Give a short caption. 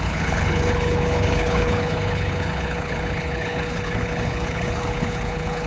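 Diesel engines running steadily: a JCB 3DX backhoe loader close by and a tractor pulling away with a trailer loaded with dung.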